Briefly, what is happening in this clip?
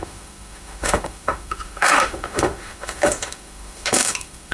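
Partly disassembled Fujitsu server hard drive's metal casing handled on a tabletop.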